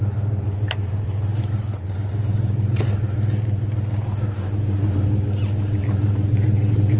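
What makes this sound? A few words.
truck engine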